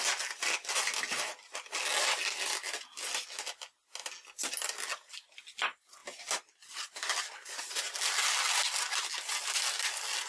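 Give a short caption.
Inflated latex modelling balloon (a green 160) rubbing and squeaking against fingers and itself as its bubbles are tied and twisted.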